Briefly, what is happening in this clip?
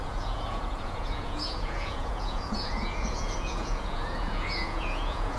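Songbirds chirping and calling throughout, many short repeated chirps, over a steady background hiss. A few sharp clicks cut through.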